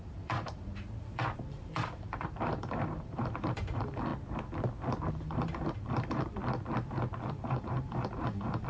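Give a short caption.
Rapid light clicking and tapping of a budgie's claws and beak on a wooden tabletop and its plastic toys.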